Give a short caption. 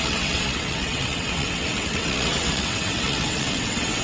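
Twin-spindle vertical multi-rip circular saw machine running, its motors and spinning saw blades making a steady, even mechanical noise that does not change in pitch or level.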